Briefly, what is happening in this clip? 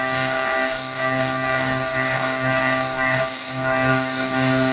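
Welding arc on an aluminium intercooler end tank.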